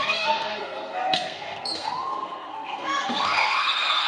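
A volleyball being struck, two sharp hits about two seconds apart, in a large echoing gym, with players' voices around it.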